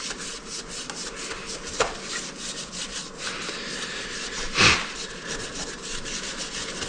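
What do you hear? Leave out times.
A cloth rubbing and wiping over the glass panels and metal edging of a stained-glass light shade in repeated short strokes, scrubbing off old kitchen grease and grime.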